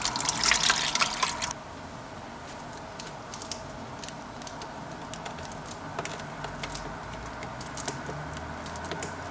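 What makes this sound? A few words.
liquid pouring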